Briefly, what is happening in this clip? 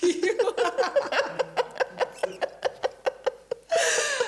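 Hearty, prolonged laughter coming in repeated fits of quick pulses with breathy gasps between them.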